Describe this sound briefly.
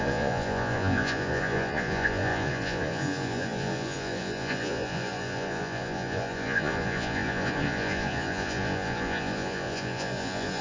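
Muffled underwater ambient noise during a scuba dive: a steady hiss and rumble with a few faint clicks.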